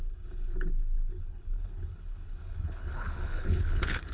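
Wind rumble on the microphone of a motorboat running fast over open water. About three seconds in, a wave bursts over the bow and water crashes and sprays onto the camera in two heavy splashes.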